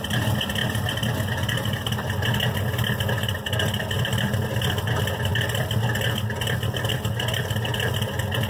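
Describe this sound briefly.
1978 Chevrolet C10 pickup's engine idling steadily, heard through its plain open exhaust pipe.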